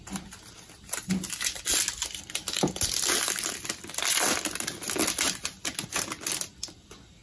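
A trading-card pack's foil wrapper being torn open and crinkled by hand, an irregular crackling that is busiest and loudest in the middle and stops about a second before the end.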